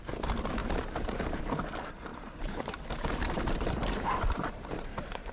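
Mountain bike riding fast down a rough trail: a rapid, irregular clatter of knocks and rattles as the tyres, chain and suspension take the bumps, over a steady low wind rumble on the microphone.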